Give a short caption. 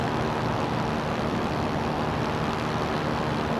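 CGS Hawk ultralight's engine and propeller running steadily in flight at an unchanging pitch, over a constant rush of wind.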